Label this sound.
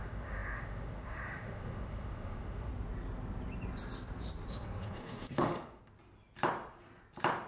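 knife chopping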